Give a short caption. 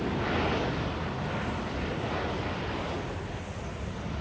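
Jet airliner's engines, loud and gradually fading as the aircraft moves away.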